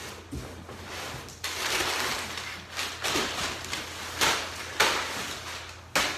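Crumpled brown packing paper rustling and crinkling as it is pulled out of a cardboard box, in a run of bursts with a few sharp, loud crackles.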